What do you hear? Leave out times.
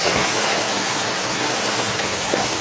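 Shallow mountain stream running over rocks, a steady rushing hiss of water. A few short thumps break through it.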